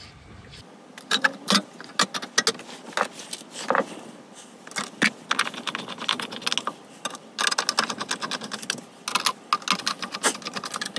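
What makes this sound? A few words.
plastic parts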